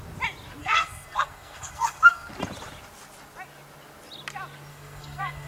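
Dog barking a string of short, high yips while running an agility course, the loudest about one and a half seconds in.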